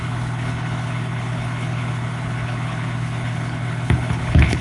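A steady low hum, then from about four seconds in a cluster of knocks and thumps as a British Shorthair cat paws and pounces at an olive on a rug.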